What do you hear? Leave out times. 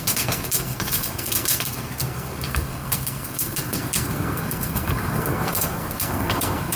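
A small fire of dry twigs and brush catching and crackling.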